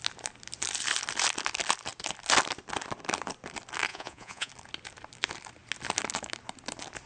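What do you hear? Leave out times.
A foil trading-card pack being torn open and crinkled by hand.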